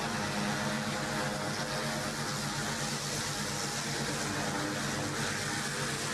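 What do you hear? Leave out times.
A high-pressure water jet from a pressure washer lance blasting a tank's road wheels and tracks clean: a steady hiss of spray over the constant drone of the machine driving it.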